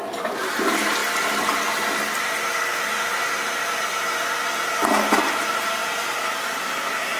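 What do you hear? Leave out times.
A Crane Plumbing Elite toilet flushing.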